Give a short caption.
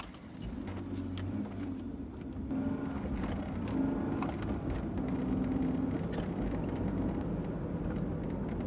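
Bunch of keys jangling as the ignition key of a 1994 BMW 320i (E36) is turned.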